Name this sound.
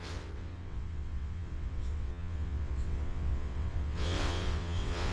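ship machinery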